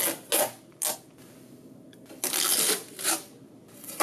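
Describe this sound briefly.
Blue packing tape being peeled off a Lexmark B2236 laser printer's plastic casing.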